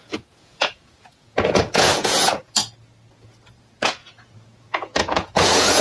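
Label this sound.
drill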